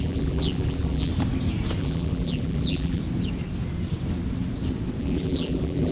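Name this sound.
songbird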